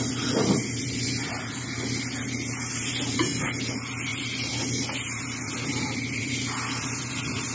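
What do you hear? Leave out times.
Airbrush spraying a translucent red coat of paint, a continuous hiss of air at an even level, with a low steady hum beneath.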